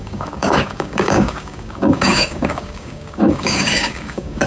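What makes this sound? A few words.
spoon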